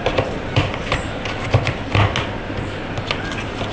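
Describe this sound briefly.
Hollow plastic rack legs and frame knocking and clicking against each other as they are fitted together: scattered sharp taps.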